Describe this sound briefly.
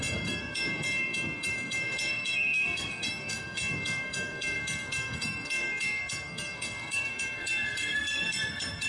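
Freight train of covered hopper cars rolling steadily through a level crossing, with wheels clacking and rumbling in uneven pulses over the rail joints. Steady high ringing from the crossing bell runs alongside.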